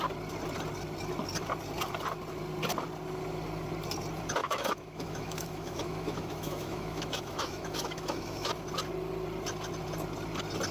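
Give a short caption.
NT18K mini excavator's engine running steadily under working load, with frequent cracks, clatters and knocks as the excavator pushes and breaks through a pile of old boards and corrugated sheet metal.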